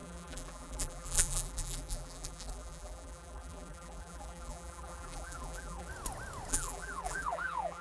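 A bunch of keys jingling and clicking as a key is worked off a metal key ring, loudest about a second in. From about halfway through, a siren yelps alongside, a quick rise-and-fall repeating about three times a second.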